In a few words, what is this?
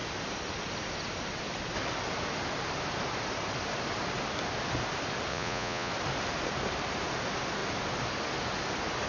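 river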